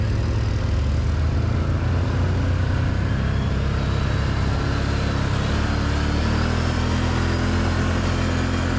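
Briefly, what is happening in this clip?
Can-Am 1000 ATV's V-twin engine running steadily under way, its pitch shifting up and down a few times as the throttle changes.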